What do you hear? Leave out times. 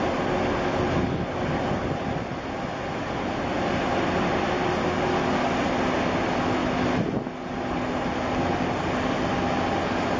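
Steady rushing noise, partly wind on the microphone, with a faint droning hum from the large container ship sailing past that fades in and out.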